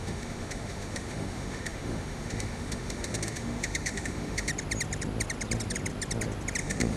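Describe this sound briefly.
Hummingbirds giving rapid clusters of sharp chip calls.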